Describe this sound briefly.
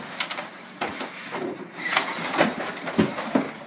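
Footsteps and the rustle and knock of clothing and gear as several people move through a narrow hallway: irregular soft knocks and rustles.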